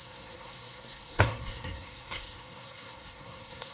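Steady high-pitched buzzing of forest insects. About one and a half seconds in, one heavy wooden thud, a log dropped onto a log bridge, then two lighter knocks.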